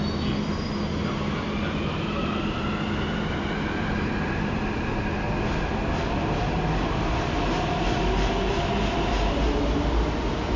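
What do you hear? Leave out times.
Hyderabad Metro train running through the station: steady running and rail noise, with electric whines that glide up and down in pitch.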